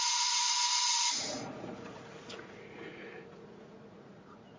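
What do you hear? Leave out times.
Metal lathe turning a point on a steel bar: a loud, steady, high whine of several fixed tones.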